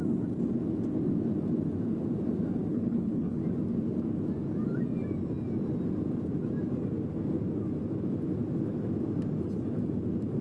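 Boeing 737's CFM56 turbofan engines at takeoff thrust, heard inside the passenger cabin as a steady, loud, deep rushing noise while the jet finishes its takeoff roll and lifts off the runway.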